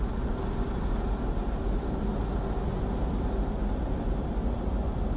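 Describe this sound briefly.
Automatic car wash heard from inside the car: a steady drone of wash machinery with a faint hum, as hanging cloth wash strips sweep over the windshield.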